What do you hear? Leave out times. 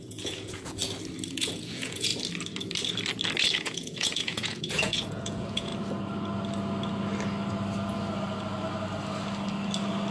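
Keys clinking and a door latch clicking as a door is unlocked and opened.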